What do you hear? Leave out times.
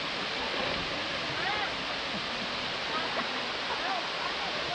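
Steady rush of a waterfall pouring into a pool, with people's voices and children's chatter over it.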